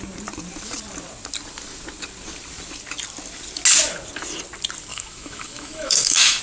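Aluminium soda can opened by its pull tab: a sharp crack and fizzing hiss about three and a half seconds in, then a second, longer burst of cracks and hiss near the end. Faint small clicks underneath.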